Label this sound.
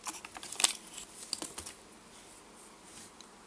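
plastic packaging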